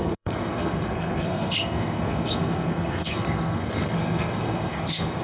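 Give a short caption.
Budgerigars calling.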